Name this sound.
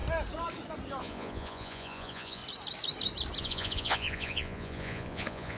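bird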